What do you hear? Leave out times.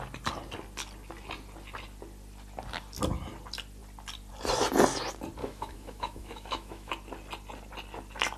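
Close-up eating of spicy instant noodles.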